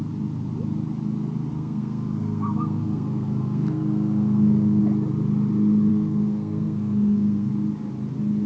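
Riding lawn mower engine running steadily as the mower drives across the grass, a constant low hum that grows a little louder midway.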